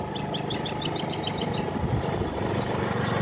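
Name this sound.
scooter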